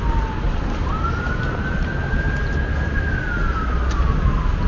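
Emergency vehicle siren on a slow wail. A single tone rises about a second in, holds high for about two seconds, then slowly falls. Under it runs a steady low rumble.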